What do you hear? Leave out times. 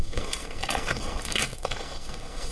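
Blocks of gym chalk crushed and crumbled between the fingers, giving a run of dry, irregular crunches and crackles with short pauses between squeezes.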